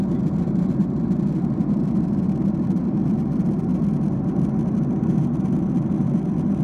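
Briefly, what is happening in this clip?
Jet airliner cabin noise in flight: the engines and the air rushing past the fuselage make a steady, deep rumble, with a faint steady hum above it.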